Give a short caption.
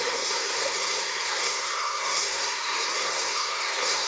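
Evolution S355MCS 14-inch metal-cutting chop saw with a carbide-tipped mild-steel blade cutting through a steel railroad rail.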